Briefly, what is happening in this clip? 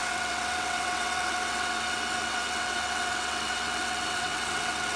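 Antminer S9 Bitcoin miner's 120 mm cooling fans running at full speed.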